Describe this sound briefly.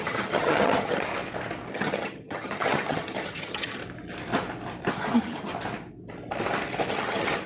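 Plastic wrappers and packaging crinkling and rustling as wrapped chocolates and toiletries are handled and packed into a suitcase, in uneven bursts.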